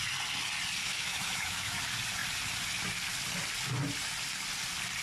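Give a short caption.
Round scad (galunggong) frying in hot oil in a pan: a steady sizzle.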